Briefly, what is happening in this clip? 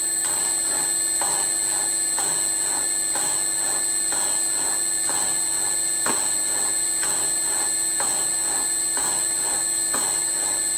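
Bridgeport mill's slotting head running, its ram stroking the cutter up and down in an even rhythm over a steady motor hum as it cuts a keyway in a steel coupler.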